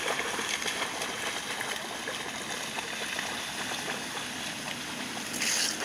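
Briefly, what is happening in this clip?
Golden retrievers wading through shallow river water.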